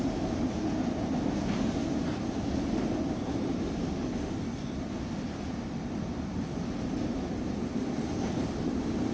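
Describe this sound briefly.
Steady ride noise of a CTA Blue Line rapid-transit train running at speed, heard inside the car: a continuous low rumble from the wheels on the rails and the running gear, swelling and easing a little.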